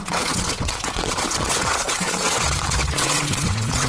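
Silver foil wrapper crinkling and crumpling in the hands as a blind-box vinyl figure is unwrapped.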